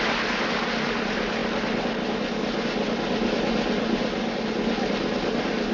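Steady noise of a large crowd under a circus big top, with a low, steady hum held underneath.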